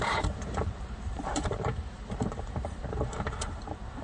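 A socket ratchet on an extension clicking in short runs as it unscrews a 10 mm nut, with scattered light ticks of metal on the nut.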